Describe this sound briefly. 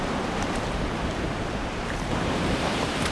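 Rushing, churning water from boat wakes and inlet chop, with wind buffeting the microphone and the hum of passing outboard motors underneath.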